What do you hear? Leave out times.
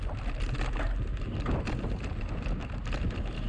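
Steady wind rumble on the microphone of a mountain bike ridden fast in a race, mixed with tyre noise from the track and frequent short knocks and rattles over bumps.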